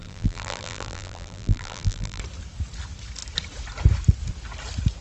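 Bare feet wading through shallow muddy water: irregular splashing steps, each with a low thud.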